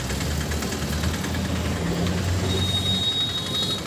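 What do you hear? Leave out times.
Road traffic: vehicle engines running and passing in a steady low rumble, with a couple of brief high-pitched tones.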